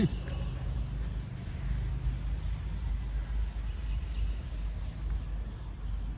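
Outdoor ambience of insects: one steady high-pitched drone held throughout, over a low rumble, with a brief falling note about half a second in.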